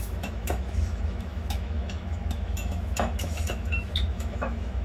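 Metal teaspoon stirring a drink in a ceramic mug, tapping and scraping against the sides in scattered light clinks, one louder clink about three seconds in.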